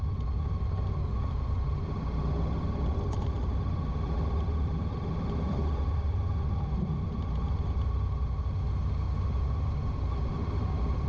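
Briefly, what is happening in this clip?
Honda ST1300 Pan European's V4 engine running steadily while riding, mixed with wind and road noise.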